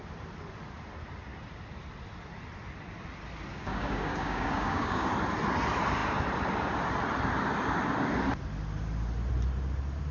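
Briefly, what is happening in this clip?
Road traffic and car engines running, in several segments that change abruptly.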